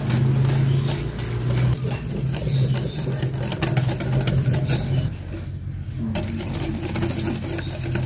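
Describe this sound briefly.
Wire balloon whisk beating egg and sugar in a glass bowl: a fast, steady clatter of the wires against the glass.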